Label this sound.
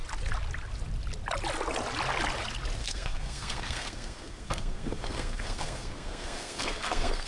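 kayak paddle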